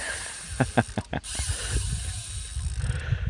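A hooked northern pike splashes at the surface about the moment the sound starts, then the spinning reel's drag clicks and buzzes as the fish pulls line and dives.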